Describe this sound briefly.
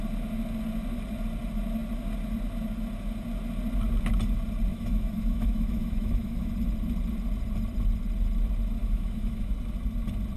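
Robin DR400 light aircraft's piston engine and propeller heard from inside the cockpit during landing.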